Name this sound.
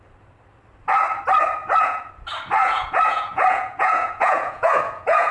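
dog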